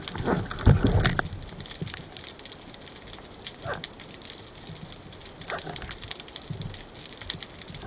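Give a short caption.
Underwater sound through a camera housing: a steady crackle of small clicks, with a few louder low rushes of water as the diver swims.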